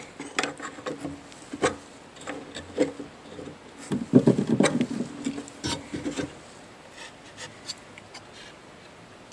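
Small metal nuts and a circuit board on a sheet-metal bracket being handled by hand: scattered light clicks and taps, with a busier spell of rubbing and clatter in the middle.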